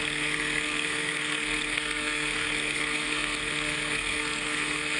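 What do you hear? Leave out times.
Paramotor engine and propeller running steadily at one constant pitch, with a steady hiss over the drone.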